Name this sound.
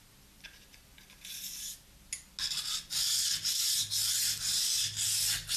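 whetstone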